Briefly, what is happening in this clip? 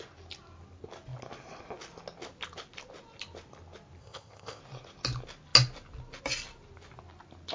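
Metal spoon scraping and clinking against a steel plate in scattered sharp strokes while sprouts salad is scooped up, with chewing and crunching between.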